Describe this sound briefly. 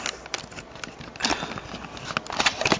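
Handling noise as the camera is grabbed and repositioned: irregular rustling, knocks and clicks.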